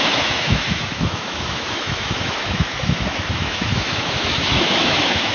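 Small lake waves breaking and washing up a sandy shore, the surf swelling at the start and again about four and a half seconds in. Wind buffets the microphone with a low rumble throughout.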